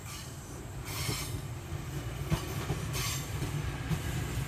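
A train running past on the track: a low rumble that grows steadily louder, with two spells of high wheel-on-rail hiss and one sharp clack about two and a half seconds in.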